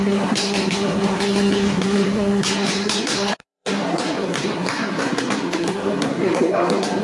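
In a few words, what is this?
knocking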